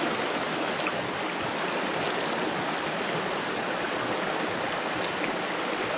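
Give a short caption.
Shallow mountain stream running over rocks and small riffles: a steady rush of water.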